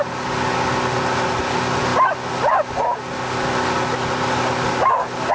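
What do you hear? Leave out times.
Dog whining and yipping in short, high, repeated calls, often two close together, over the steady drone of a boat engine and the rush of the wake.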